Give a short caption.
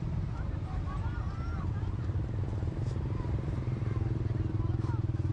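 Busy street-market ambience: background chatter from passers-by and vendors over a steady low rumble of passing traffic and motorbike engines.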